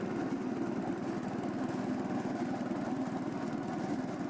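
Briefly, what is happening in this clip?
Gravely Commercial 10A walk-behind tractor's engine running steadily at speed, driving its MA-115 snowblower attachment as it throws snow.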